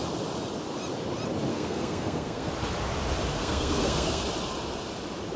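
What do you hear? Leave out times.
Heavy ocean surf breaking and crashing on a rocky shore, with strong wind blowing over the microphone.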